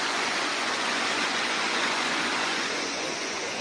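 Small waterfall of water cascading over a rock pile, a steady rushing splash that grows a little quieter near the end.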